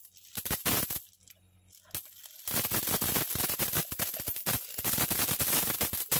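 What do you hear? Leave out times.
Coins poured from a mug onto a heap of coins, clinking and jingling.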